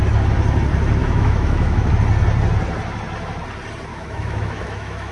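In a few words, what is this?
truck engine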